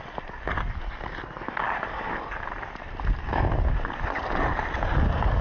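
Ice skate blades scraping across rough outdoor ice in strides, with wind buffeting a helmet-mounted camera's microphone and a few sharp clicks; it gets louder about three and a half seconds in.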